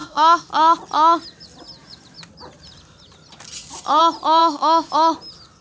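Domestic hen clucking in two quick runs of four loud calls, one at the start and one about four seconds in, with chicks peeping faintly between them.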